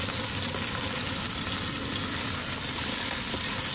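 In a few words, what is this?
frying food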